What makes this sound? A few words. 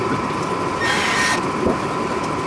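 room hum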